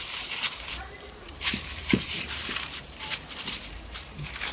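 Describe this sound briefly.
Paper napkin torn by hand.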